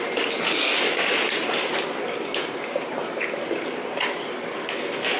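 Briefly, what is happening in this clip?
A child sips through a straw from a lidded foam cup, with scattered small clicks and squishy mouth noises.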